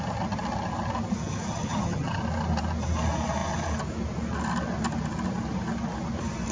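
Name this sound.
background noise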